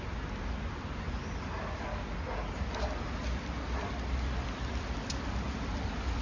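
Steady low background rumble with faint, indistinct sounds, and a single sharp click about five seconds in.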